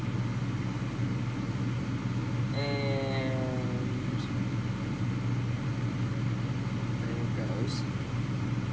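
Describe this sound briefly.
Steady low drone of a fan running.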